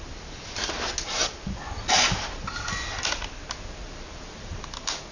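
Handling noises: a few light clicks and rustling scrapes, the loudest about two seconds in.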